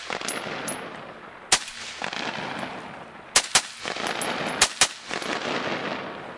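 ATI Omni Hybrid AR-15 pistol in 5.56 mm firing six shots, spaced unevenly with two quick pairs in the middle. Each shot leaves a long rolling echo. The shooting stops after the sixth shot, when the pistol jams with a spent case caught backwards in the action.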